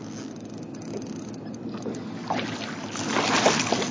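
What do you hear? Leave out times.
A boat's engine hums steadily and low.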